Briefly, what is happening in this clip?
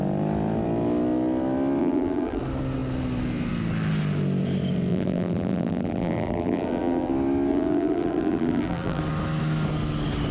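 Supermoto pitbike's small single-cylinder engine at racing speed, revving hard: the pitch climbs steeply through each gear and drops back on the shifts and when braking into corners, over and over.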